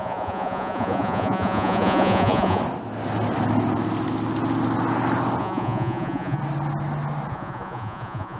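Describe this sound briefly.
Audi SQ8 SUV driving at speed.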